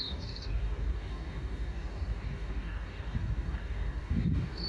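A songbird sings a short phrase just after the start, a brief whistle sliding down followed by a quick string of clipped high notes, and begins the same phrase again near the end. Underneath is a low steady rumble of wind on the microphone, with a louder gust thump about four and a half seconds in.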